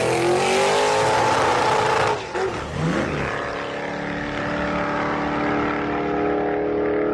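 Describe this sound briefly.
A classic coupe drag car idling at the starting line.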